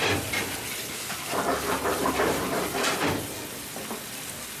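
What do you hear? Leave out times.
Water spraying from a sink sprayer head onto seafood while a stiff plastic brush scrubs it, with scraping strokes and a few knocks.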